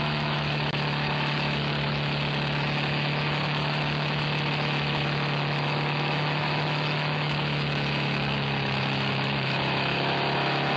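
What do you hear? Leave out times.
BMW R1200RT's flat-twin boxer engine pulling the bike along a winding road, heard over a steady rush of wind and road noise.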